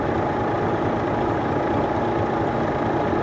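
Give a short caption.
Heavy vehicle engine running steadily, with a constant whine over the engine noise.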